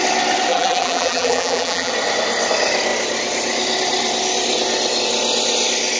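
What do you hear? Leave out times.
Rail-mounted rock-cutting saw running steadily, a motor drone with several held tones.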